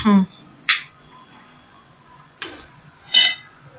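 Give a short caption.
Steel spoon clinking and scraping against a stainless steel bowl and plate while dishing out potato fry. There are a few sharp metallic clinks.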